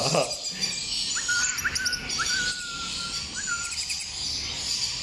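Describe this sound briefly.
Red-flanked lorikeets chattering with rapid, high-pitched chirps throughout.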